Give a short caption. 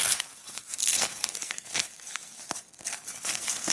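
Crinkling and rustling in irregular bursts as a shaver's black fabric carry bag is handled and opened, its white packing paper crackling inside.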